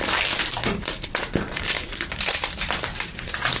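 Small clear plastic bags of diamond-painting drills crinkling as they are handled and turned over in the hands, with a run of irregular light crackles.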